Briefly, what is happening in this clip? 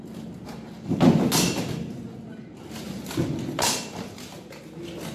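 Armoured sword-and-shield fight: scattered metallic clashes and thuds of swords striking shields and plate armour.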